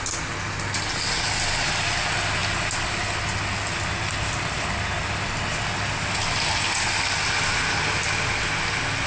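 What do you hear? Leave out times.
Batter-coated green beans deep-frying in hot oil in a steel kadai.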